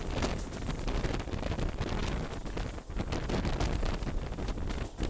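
Wind buffeting the microphone held out of a moving passenger train's window, over the steady rumble of the train running on the rails.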